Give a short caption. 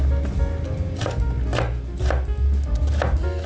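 Kitchen knife chopping cabbage core on a wooden cutting board.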